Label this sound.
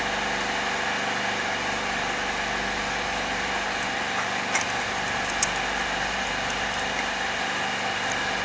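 machine hum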